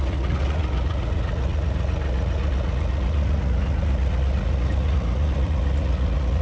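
UTB 445 tractor's four-cylinder diesel engine running steadily, heard from inside the cab.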